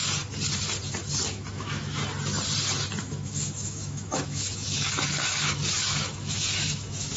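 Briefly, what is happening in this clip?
Molded baking soda blocks crushed and snapped apart by hand into loose powder: a run of irregular crunches and crumbling crackles with sharp snaps. A faint steady low hum runs underneath.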